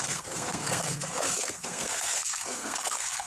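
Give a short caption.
Hands splashing and sloshing water in a plastic tub while crumbling a soaked sand-and-cement block underwater, in irregular gritty surges.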